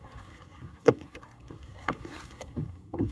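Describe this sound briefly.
Irregular sharp knocks and taps on the wooden hull of a paddled outrigger canoe as a fishing net is paid out over the side, over a low wash of water and wind.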